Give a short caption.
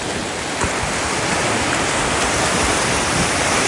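Ocean surf washing and breaking in a steady hiss that swells and eases as the waves come in, with wind rumbling on the microphone.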